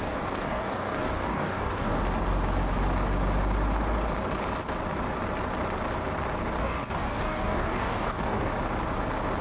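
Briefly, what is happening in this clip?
Heavy truck diesel engines running.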